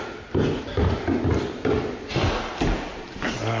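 Footsteps on a hardwood floor, a string of short knocks about two to three a second.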